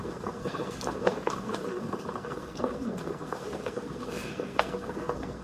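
A pot of goat meat stock with palm oil boiling steadily on the stove: a faint, even bubbling, with a few light clicks of handling.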